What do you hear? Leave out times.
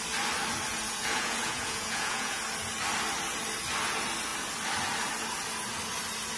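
5-axis waterjet cutter's high-pressure jet hissing steadily as it cuts through a sheet of glass.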